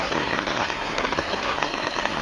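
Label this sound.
rain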